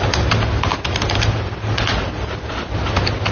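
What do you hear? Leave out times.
Buttons of a Casio scientific calculator being pressed one after another, a run of faint plastic clicks.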